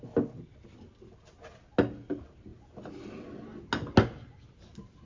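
Tableware being handled: a ceramic bowl and metal utensils knocking and clinking on a wooden table, several sharp knocks with a short ring.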